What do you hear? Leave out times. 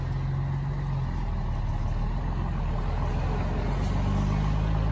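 Scania truck's diesel engine heard from inside the cab, pulling through the gears.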